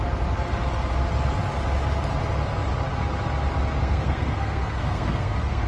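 Fire truck engines idling, a steady low rumble.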